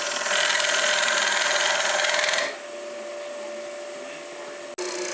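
A Grizzly G0733 wood lathe spins a cedar blank while a hand-held turning tool cuts it: a loud, steady scraping hiss of shavings over the motor's whine for about three seconds, then quieter as the cut lightens. A brief break in the sound comes near the end.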